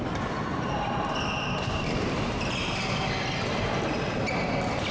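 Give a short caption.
Badminton rackets striking a shuttlecock during a rally: repeated short, sharp pops at irregular intervals, with voices in a large sports hall around them.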